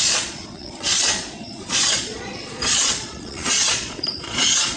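Kitchen knife slicing through a tomato onto a plastic cutting board, one short scraping stroke about every second.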